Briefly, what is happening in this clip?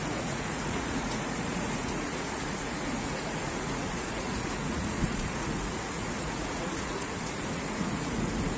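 Heavy rain pouring down on wet pavement: a steady hiss with a fine patter of drops splashing.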